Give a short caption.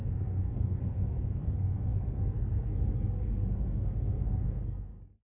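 Car engine idling, a steady low rumble heard from inside the parked car's cabin.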